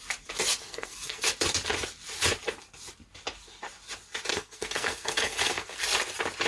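A mailed parcel being worked open by hand: an irregular run of rustles, crinkles and short tearing sounds from its packaging.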